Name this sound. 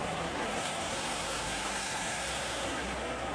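diesel locomotive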